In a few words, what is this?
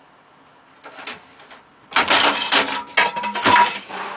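knocking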